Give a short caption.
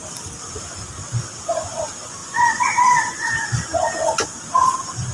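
A rooster crowing, with shorter chicken calls in between.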